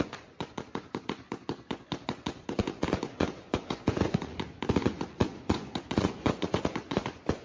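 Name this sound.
firework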